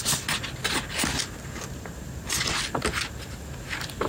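Sheets of pre-cut craft paper being leafed through: a string of short, faint rustles, with a lull in the middle.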